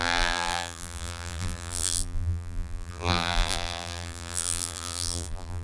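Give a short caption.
Fishing reel being cranked in repeated spurts with a mechanical whirring and clicking, as a hooked fish is reeled in.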